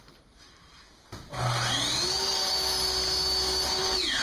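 A power tool's electric motor starts about one and a half seconds in, rises quickly in pitch, runs steadily for about two seconds, then winds down near the end.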